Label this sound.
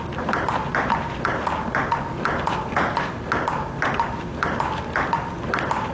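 ping pong ball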